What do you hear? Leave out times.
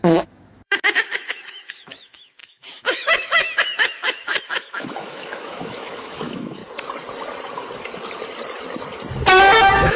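A dog vocalising while being fed biscuits: a long held whine.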